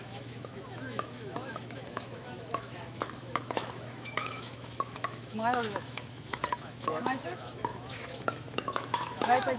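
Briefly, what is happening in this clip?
Pickleball paddles striking a hard plastic ball: many short, sharp pops at irregular intervals. People talk in the background.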